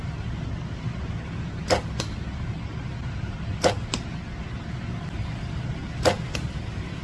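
A bow shot three times about two seconds apart: each shot is a sharp snap of release followed about a third of a second later by the arrow striking a stacked-cardboard target. A steady low rumble runs underneath.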